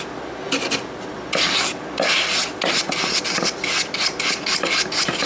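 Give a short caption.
Short, irregular scratchy strokes and light taps of a brush working over the paper cone of a 32 cm Audax loudspeaker.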